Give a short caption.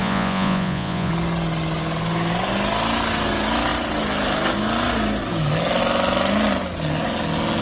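Off-road buggy's engine revving up and down again and again as it claws up a steep, muddy slope.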